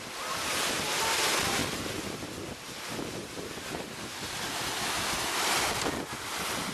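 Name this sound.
wind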